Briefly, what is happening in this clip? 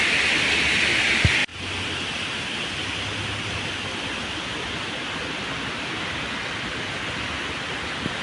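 Steady splashing and rushing of a tiered cascade fountain, water jetting from its sculptures and spilling over broad stone steps.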